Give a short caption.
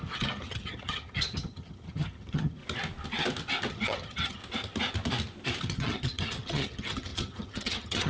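Small fluffy dog panting.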